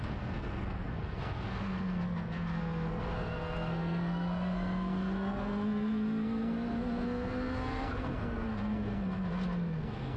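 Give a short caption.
Honda K20 four-cylinder engine in a K20-swapped Acura NSX time-attack car at full race pace. Its pitch climbs under acceleration, drops quickly at the gear changes and falls away into the corners, over and over through the lap.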